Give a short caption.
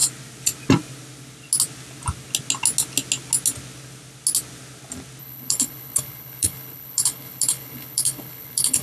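Computer mouse and keyboard clicking irregularly, single clicks and quick clusters, over a faint steady low hum.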